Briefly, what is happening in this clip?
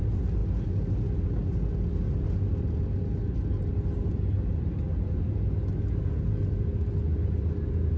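Cabin sound of an Airbus A320-216's CFM56 engines in reverse thrust during the landing rollout on a wet runway.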